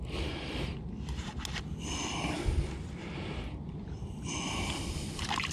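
A person breathing close to the microphone: a series of soft hissing breaths, coming and going every second or so.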